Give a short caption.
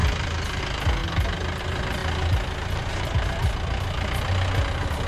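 A car driving over a rough, rocky dirt road: the engine runs steadily under the noise of the tyres on loose gravel and stones, with frequent sharp knocks and rattles from the jolting.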